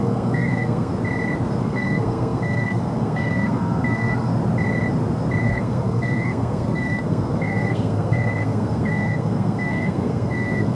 Sound effects > Animals
Crickets 2 Davis 08112025
Crickets while plane flies overhead.
prop, Crickets